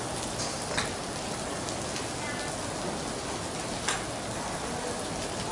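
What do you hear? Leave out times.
Irons and drivers striking golf balls at a driving range: several sharp clicks at irregular intervals.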